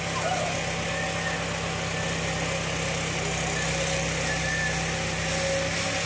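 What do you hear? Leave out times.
Mahindra Arjun 555 tractor's diesel engine running steadily under heavy load while hitched to a loaded trolley, its front wheels reared off the ground.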